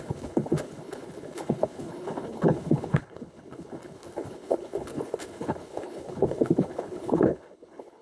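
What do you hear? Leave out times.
Muffled underwater sound picked up by a camera in a shallow river: irregular low knocks, clicks and short bursts of rushing noise. It breaks off and changes abruptly several times.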